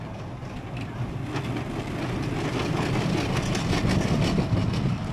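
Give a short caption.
Small family roller coaster train rolling along its steel track, wheels rumbling and rattling.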